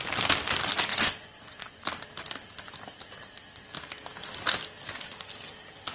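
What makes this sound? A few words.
plastic wrap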